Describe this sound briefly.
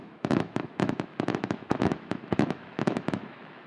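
Aerial firework shells bursting with sharp bangs.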